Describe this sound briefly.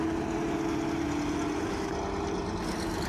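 Engine of a vintage early-1950s pickup truck running as it drives slowly past at low speed, a steady low engine hum.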